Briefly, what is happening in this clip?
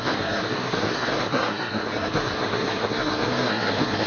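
Steady rush of wind and tyre noise from a car driving along a road, with a faint low engine hum underneath.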